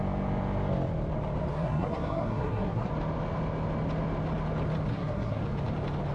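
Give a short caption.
Honda FourTrax Foreman ATV's single-cylinder four-stroke engine running under way on a dirt trail.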